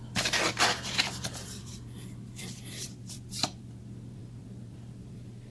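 Business cards and paper inserts being handled and shuffled by hand: a cluster of crisp paper rustles about half a second in, then a few scattered ones before it stops.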